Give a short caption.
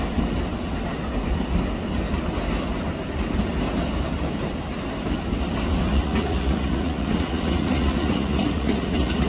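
A JR West 281/271-series Haruka limited express electric train rolling slowly into the platform over the station points. A steady low rumble swells as it draws close.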